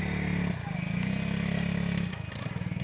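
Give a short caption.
Quad ATV engine running and revving as it is ridden through snow, its pitch rising and falling with the throttle.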